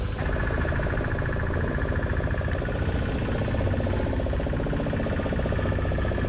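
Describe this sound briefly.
Fishing boat's engine running steadily, a dense drone with a low rumble.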